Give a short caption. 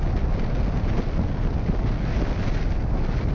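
Steady, loud wind noise buffeting the camera microphone, the rush of air past the camera during a tandem paraglider flight.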